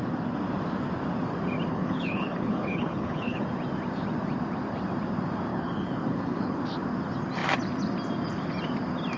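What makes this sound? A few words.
bird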